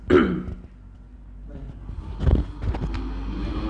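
A man's loud guttural grunts, two short ones right at the start falling in pitch, like a cough or belch. Then rustling and a couple of dull thumps as bodies shift on a floor mat.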